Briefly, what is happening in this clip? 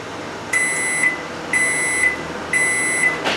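Daewoo microwave oven running with a steady hum.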